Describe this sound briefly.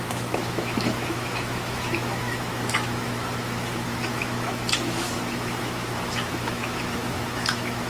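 Two people eating spicy instant noodles with forks: chewing and mouth sounds.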